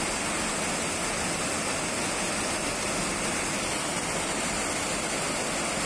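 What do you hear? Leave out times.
Waterfall pouring over a rocky ledge in two streams: a steady, even rush of falling water.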